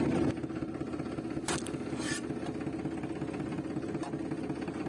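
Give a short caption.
A motor running steadily with a fast, even pulse.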